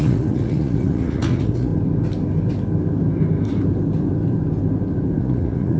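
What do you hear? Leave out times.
Steady low background hum with a few small clicks and taps of work on a phone's internals.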